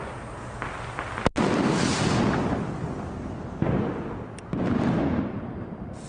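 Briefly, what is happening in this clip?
Firecrackers going off.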